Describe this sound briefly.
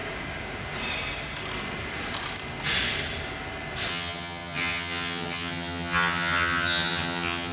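Ratchet driver clicking as a bolt is tightened, fixing the trolley's aluminium handle frame to its base board: single clicks between several longer rasping runs of rapid clicks.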